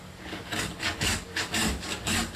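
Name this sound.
wood rubbing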